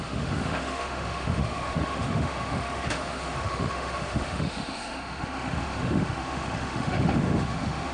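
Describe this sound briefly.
Case 580M Turbo backhoe's four-cylinder turbo diesel engine running while the backhoe boom and bucket are worked, with a steady high whine over the engine and a few sharp clanks.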